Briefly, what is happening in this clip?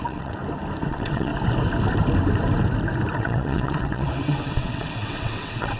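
Underwater sound of a scuba diver breathing through a regulator: a steady low rumble.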